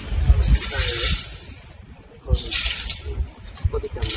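Steady, high-pitched chorus of insects shrilling, coming in after a brief dropout at the very start and easing off near the end.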